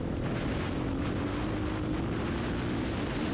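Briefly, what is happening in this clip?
Motocross bike engine running hard as the bike is ridden over a dirt track.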